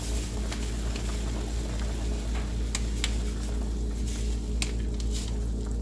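A stainless pot of pork sinigang boiling steadily on an electric stove, with a few light ticks and taps while a packet of seasoning mix is shaken over it, the loudest tick near the end.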